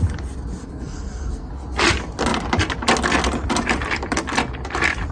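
Shelled peanuts shaken out of a plastic jar, rattling in the jar and pattering onto wooden deck boards: one sharp click a little over one and a half seconds in, then a quick run of many small clicks.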